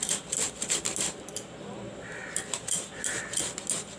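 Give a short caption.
Boiled potato being grated on a flat stainless steel hand grater, quick scraping strokes with the grater's metal edge clicking on a steel plate.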